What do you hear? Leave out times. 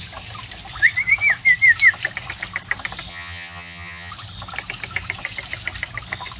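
Water running from a bamboo spout onto a small wooden waterwheel and trickling into a pond, a steady splashing trickle.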